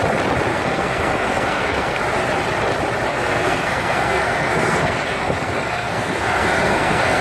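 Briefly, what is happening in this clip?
Vintage Claas Matador combine harvester running at work while cutting and threshing standing wheat.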